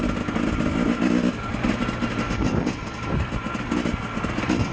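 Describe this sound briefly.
KTM dirt bike engine being ridden along a trail, revving up and falling back again and again as the rider works the throttle and gears.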